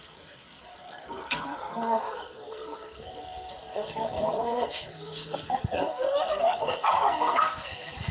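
Chickens clucking, with the calls growing busier and louder from about three and a half to seven and a half seconds in.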